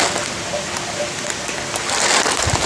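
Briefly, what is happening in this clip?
Whipped-cream pie squished against a face and cream being rubbed off hands.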